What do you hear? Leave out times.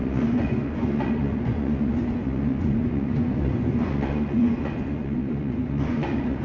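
Passenger coaches of an intercity train rolling into the station along the platform: a steady rumble with a low hum underneath, and irregular sharp clicks of the wheels over rail joints.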